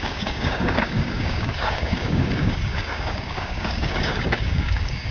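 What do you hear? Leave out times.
Mountain bike descending a rough dirt trail at speed: tyres rumbling over dirt and rocks with constant knocks and rattles from the bike, and wind on the action-camera microphone.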